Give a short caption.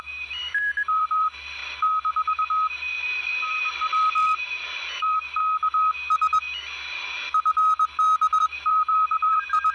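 Radio receiver audio of a Morse code (CW) signal: a single steady beep keyed on and off in quick dots and dashes, with other steady carrier tones and hiss underneath.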